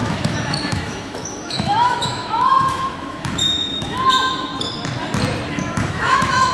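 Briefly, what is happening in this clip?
Basketball game sounds in a gymnasium: a basketball bouncing on the hardwood court, with players and spectators calling out throughout.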